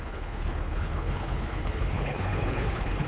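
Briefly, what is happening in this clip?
Ursus farm tractor's diesel engine running as the tractor pulls forward, growing steadily louder.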